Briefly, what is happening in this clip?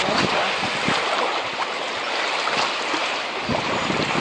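Steady outdoor hiss of wind and small lake waves lapping at the shore.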